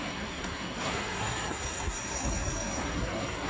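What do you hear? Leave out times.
Subway train rumbling through an elevated station.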